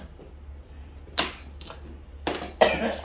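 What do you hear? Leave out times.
Mahjong tiles clicking sharply as they are drawn, placed and discarded on the table and knocked against other tiles.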